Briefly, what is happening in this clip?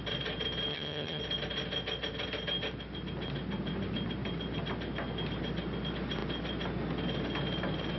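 A 1930s gasoline pump running while a car is filled.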